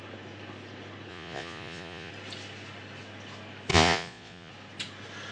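A single sharp knock about three and a half seconds in, the loudest sound here, with a faint click shortly before and after, as kitchen things are handled and set down. A steady low hum runs underneath.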